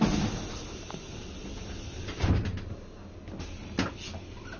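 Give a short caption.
Knocks and clunks of a passenger train carriage's vestibule doors and gangway fittings as someone passes through between carriages.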